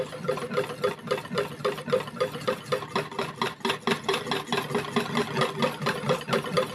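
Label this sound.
whisk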